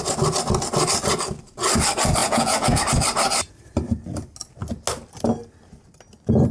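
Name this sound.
floor scraper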